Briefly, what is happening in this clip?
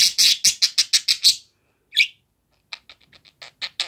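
Budgerigar chattering and chirping in short bursts.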